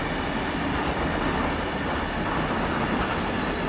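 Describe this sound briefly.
Steam-hauled heritage passenger train headed by locomotive 3265, a NSW 32 class 4-6-0, going by with its wheels clattering over the rails.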